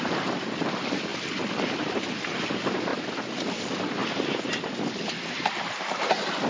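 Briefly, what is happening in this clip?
Wind buffeting the microphone over the rush of sea water along the hull of a small sailboat under sail during a tack, with a few scattered clicks.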